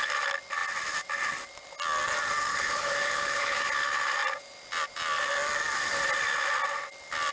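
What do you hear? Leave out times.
A turning gouge cutting a spinning pine-and-plywood bowl blank on a wood lathe.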